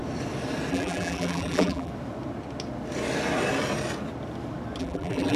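Paper being cut or slid against paper: three long rasping strokes, with one sharp click about one and a half seconds in.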